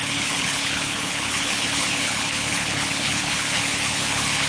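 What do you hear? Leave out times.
Compact utility tractor's engine running steadily while it drives a front-mounted hydraulic verge trimmer, whose rotating disc cuts along a grass edge.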